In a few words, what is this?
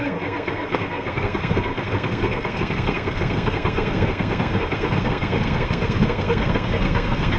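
diesel engine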